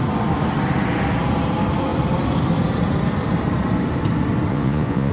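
LotusRC T380 quadcopter's motors and propellers humming steadily high overhead, over a steady low rumble.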